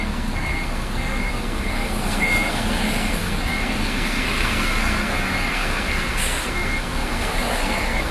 In front of the convenience store, Parking lot, Rainy Day, Small village, Traffic Sound
Sony PCM D50+ Soundman OKM II
Sanxing Township, Yilan County, Taiwan